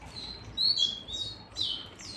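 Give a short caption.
Caged canaries chirping.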